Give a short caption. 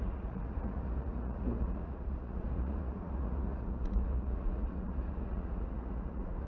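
Steady road noise inside a car at highway speed: a continuous low rumble of tyres and engine with wind noise, picked up by a dashcam microphone.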